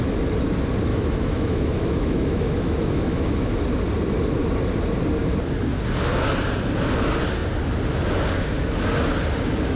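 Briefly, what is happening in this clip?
Steady loud drone of the C-145A Combat Coyote's twin turboprop engines and rushing slipstream, heard from inside the cabin with the jump door open.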